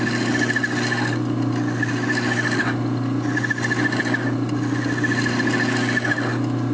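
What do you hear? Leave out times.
Small benchtop metal lathe starting up and running steadily, spinning a steel ball stud in its chuck.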